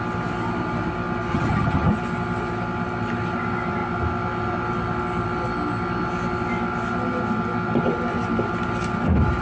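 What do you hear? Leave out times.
Steady mechanical hum made of several fixed tones. It starts with a short, loud sound falling in pitch, and a few brief soft knocks come later.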